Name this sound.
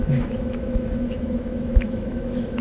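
hum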